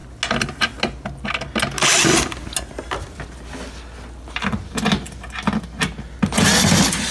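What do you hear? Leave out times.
Cordless screw gun with a Phillips bit backing screws out of a dishwasher door panel, run in about six short bursts, with small clicks and handling between them.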